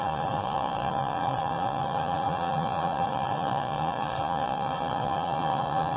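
Steady machine hum with a constant tone running through it, unchanging throughout.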